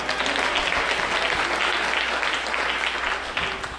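Congregation applauding, a short round of many hands clapping that builds quickly and dies away near the end.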